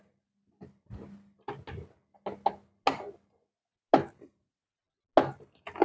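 Flat-blade screwdriver prying at the seam of a stand fan's plastic column housing: a run of short plastic clicks, knocks and scrapes, a few a second, thickening into a quick cluster of snaps near the end. The housing is stiff and hard to open.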